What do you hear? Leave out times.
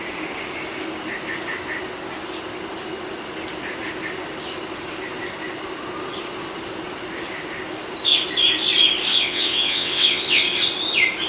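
Steady high-pitched insect drone throughout, with three bursts of rapid chirping bird calls.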